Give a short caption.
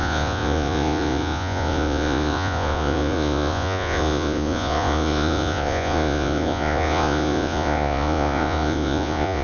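A 2015 Honda Rancher 420 ATV's single-cylinder engine runs under way, mixed with a rushing hiss of wind and trail noise.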